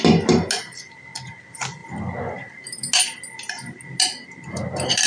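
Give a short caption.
Glass bowl and wire whisk knocking and scraping against an aluminium pressure cooker as thick semolina batter is poured and scraped in: a run of irregular clinks and knocks, with a faint steady high tone behind them.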